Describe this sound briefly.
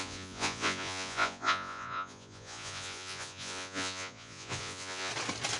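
Plastic snack packets crinkling and rustling as they are handled and hung up, with sharp crackles.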